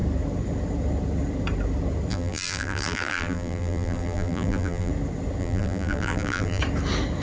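Small sharp clicks and taps of a diecast model car being handled: one sharp click about two and a half seconds in with a short run of lighter clicks after it, then a few more clicks near the end, one of them sharp, over a faint steady hum.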